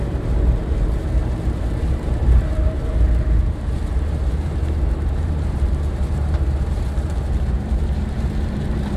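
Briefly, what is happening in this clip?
Steady low rumble of a car's engine and tyres heard from inside the cabin while driving at highway speed.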